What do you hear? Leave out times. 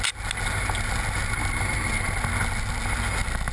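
Vehicle engine running steadily while riding a rough, wet dirt track, with wind and tyre noise on a camera mounted beside the knobby front tyre.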